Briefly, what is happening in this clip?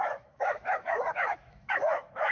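Puppies barking repeatedly in quick runs of short, sharp barks.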